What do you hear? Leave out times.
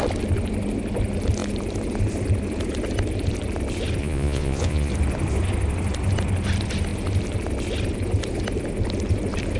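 Ambient sound-design soundtrack: a low, steady rumbling drone with faint scattered clicks.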